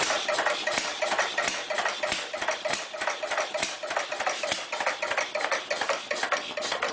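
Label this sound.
diesel engine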